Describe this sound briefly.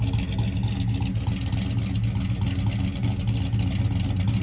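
Ford V8 running steadily at a raised fast idle of about 750 RPM, set high to keep the water pump circulating flush water through the cooling system.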